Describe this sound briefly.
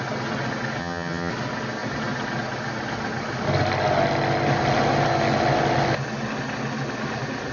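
Milling machine running and cutting metal.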